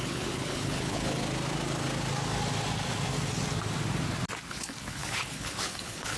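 A steady low hum of background noise that stops abruptly about four and a half seconds in. After it, dry leaf litter crackles and rustles in scattered sharp ticks as macaques move over the forest floor.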